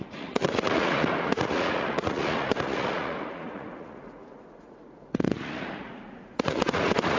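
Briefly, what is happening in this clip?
Raccoon Fireworks 'Mr. Right' 20-shot, 500-gram firework cake firing.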